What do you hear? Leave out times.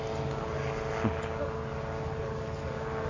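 Light aircraft engines and propellers droning.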